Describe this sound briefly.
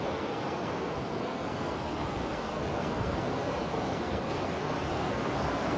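Ocean surf on a beach.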